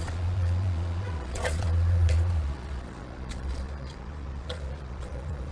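Balls clattering and clicking in the plastic track of a cat's tower toy as a cat bats at them: a few separate rattles, over a low rumble that swells in the first half and then fades.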